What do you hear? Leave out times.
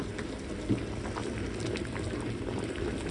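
A saucepan of eggs at a rolling boil, the water bubbling steadily with many small pops.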